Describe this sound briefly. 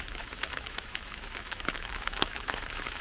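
Steady rain falling, a continuous hiss dotted with many sharper individual drop taps, over a low rumble.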